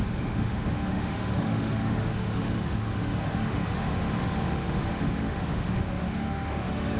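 Motorcycle riding at a steady pace: the engine runs evenly under a constant rush of wind noise, with no change in speed.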